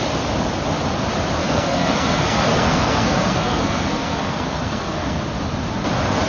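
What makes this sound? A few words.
ocean waves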